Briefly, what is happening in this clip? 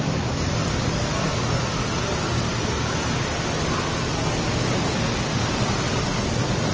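Automatic tunnel car wash running: water jets spraying and spinning foam brushes scrubbing a truck, a steady rushing hiss with a low hum underneath.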